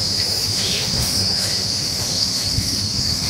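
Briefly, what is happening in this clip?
Steady high-pitched chirring of insects such as crickets or cicadas.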